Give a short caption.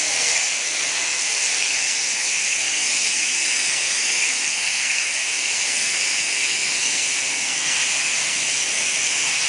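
Steady hiss with an even texture, like rushing air.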